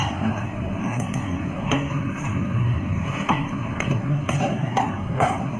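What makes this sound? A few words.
spatula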